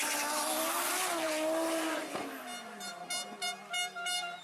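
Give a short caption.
Group B rally car engines revving hard and rising and falling in pitch through repeated gear changes as the cars are driven flat out on the stage.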